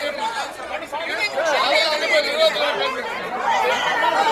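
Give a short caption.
Crowd of men arguing in a large hall, many voices talking loudly over one another.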